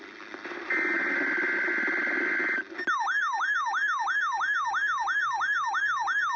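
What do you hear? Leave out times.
Emergency Alert System header.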